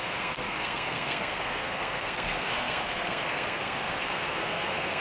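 Steady hiss of rain falling through the woods, with a single sharp tick about half a second in.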